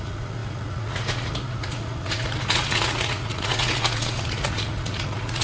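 Plastic instant-ramen packets crinkling and rustling as they are torn open and handled, the crackling getting busier about two and a half seconds in. A steady low hum runs underneath.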